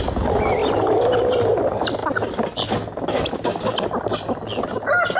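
Chickens feeding, with one drawn-out wavering call early on and scattered short ticks. Near the end a rooster starts crowing, the loudest sound.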